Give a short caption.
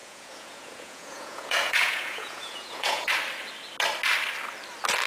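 Paintball markers firing in quick volleys of sharp pops, several shots to a burst.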